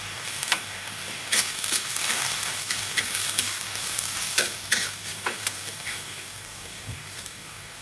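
Bok choy and carrot sizzling in a stainless steel wok while a metal spatula scrapes and clanks against the wok in quick strokes; the clanking stops about six seconds in, leaving the steady sizzle.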